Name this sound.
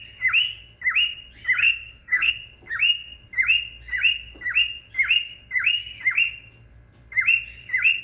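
cockatiel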